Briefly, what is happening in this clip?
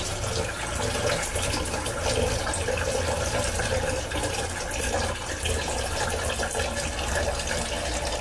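Water running and splashing into a stainless steel kitchen sink as it is poured from a plastic cup over hair to rinse it. A brief cluster of sharp knocks.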